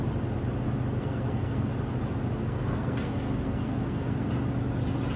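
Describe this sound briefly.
Steady low machine hum.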